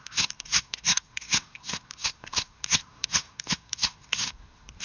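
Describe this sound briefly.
Ferrocerium rod struck again and again with a metal scraper.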